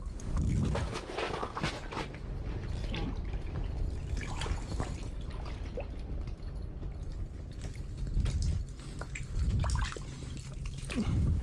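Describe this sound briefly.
Water splashing and dripping in an ice-fishing hole as a hooked fish is pulled up through the ice by hand, with several louder splashes.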